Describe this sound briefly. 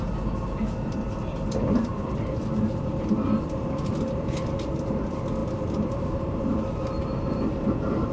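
Commuter train running, heard from inside the carriage: a steady rumble with a steady hum, broken by a few knocks from the wheels on the track.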